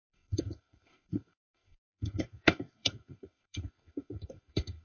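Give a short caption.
Computer keyboard typing.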